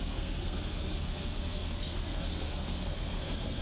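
Steady cabin noise inside a shuttle bus on the move: a constant low rumble with road and air-conditioning hiss over it.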